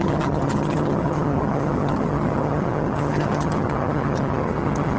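Steady rush of surf and wind on an open beach, with a scatter of small clicks and rattles from hands working in a plastic tackle box.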